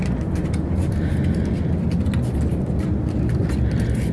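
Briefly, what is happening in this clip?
Light taps and scrapes of a Yorkshire terrier nosing a rubber balloon across wooden deck boards, over a steady low outdoor rumble.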